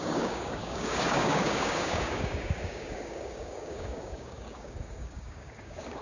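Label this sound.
ocean waves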